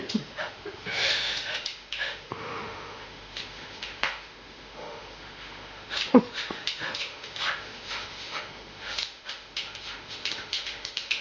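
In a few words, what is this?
dog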